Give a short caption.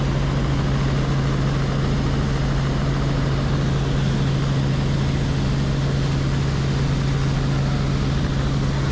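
Robinson R44 Clipper helicopter in flight, heard from on board: a steady, unbroken drone of engine and rotors with a strong low hum.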